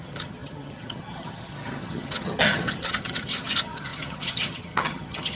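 3x3 speedcube being turned by hand: irregular plastic clicks of its layers, coming in a quick flurry in the middle, with a louder knock about two and a half seconds in.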